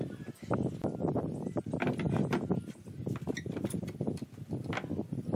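Steel bar clamps being loosened, lifted off a glued-up board panel and set down on a wooden workbench: irregular knocks and clatter of metal on wood.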